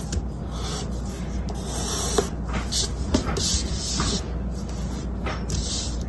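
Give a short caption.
Wooden pencil scratching on drawing paper in short, uneven strokes, sketching zigzag leaf lines.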